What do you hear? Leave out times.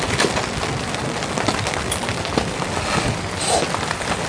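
Steady patter of rain.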